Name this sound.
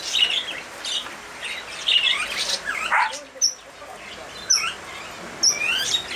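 parakeet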